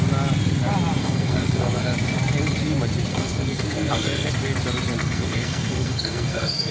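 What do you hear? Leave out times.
Steady street traffic rumble, with people's voices running faintly over it.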